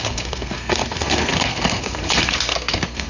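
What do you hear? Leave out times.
Crawfish being dumped from a bag into a pot of boiling water: a dense run of crinkling and clattering shells, with the bag rustling.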